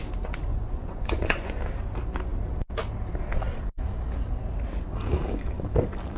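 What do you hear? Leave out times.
Plastic bottle of lychee sparkling water being handled and opened: irregular clicks and crackles of the cap and bottle with fizzing.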